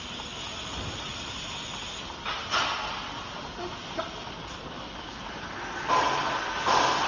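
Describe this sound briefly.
Automatic linear weight filler for 20 L oil bottles running.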